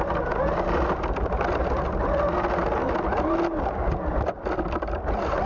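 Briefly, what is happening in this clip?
Traxxas UDR RC truck driving, its electric motor whining up and down in pitch several times with the throttle, over a steady low rumble.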